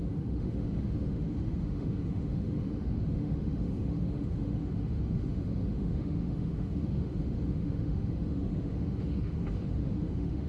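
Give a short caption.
Steady cabin drone of an Airbus A320neo's Pratt & Whitney PW1100G geared turbofan engines and airflow, heard from a window seat over the wing while the airliner descends on approach. The noise is a constant low rumble with little change in level.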